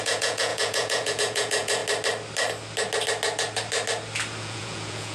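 A clear food jar with a metal rim, held upside down and shaken hard, knocking and rattling about five times a second in two bursts with a short break between. The shaking is meant to free a large piece of sauced octopus stuck inside.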